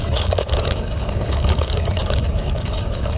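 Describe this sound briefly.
Felt carbon 29er mountain bike ridden over a rough trail: tyres crunching and the bike rattling with many sharp clicks, over a steady low rumble.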